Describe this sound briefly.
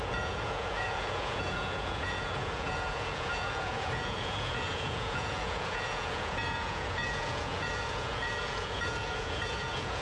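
Dhol-tasha troupe playing: many large dhol barrel drums beaten together in a loud, continuous, dense rolling rhythm.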